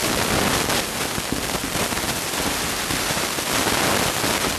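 Steady hiss, with faint scratching of a marker writing on a whiteboard.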